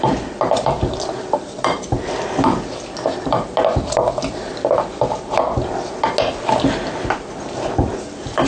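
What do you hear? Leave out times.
Long wooden spoon stirring fermenting apple pieces and liquid in a large glass jar, with many irregular knocks and clicks against the glass. This is the daily stir of an apple cider vinegar brew.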